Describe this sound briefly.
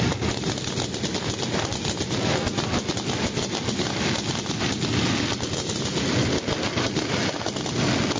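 Fireworks going off in a dense, unbroken barrage of rapid crackling pops and bangs.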